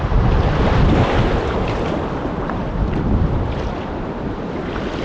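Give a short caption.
Wind buffeting the microphone over choppy water.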